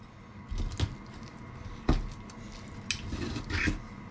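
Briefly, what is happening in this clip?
Kitchen knife working through the meat and bones of a large soft-shelled turtle on a cutting board: scattered light knocks and scrapes.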